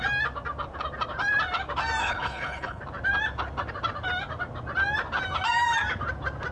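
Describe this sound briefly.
A flock of chickens clucking and calling.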